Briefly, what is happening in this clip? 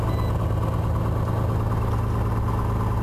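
F1 EVO Rocket homebuilt aircraft's piston engine and propeller running steadily as the plane taxis, heard from inside the cockpit.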